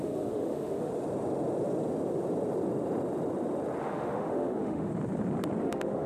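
Steady loud rushing of wind buffeting the microphone, mixed with the running noise of the moving vehicle, with a few faint clicks about five and a half seconds in.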